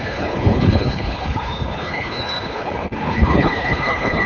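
Giant Dipper wooden roller coaster train running on the track: a steady low rumble with high wheel squeal that slides up and down in pitch.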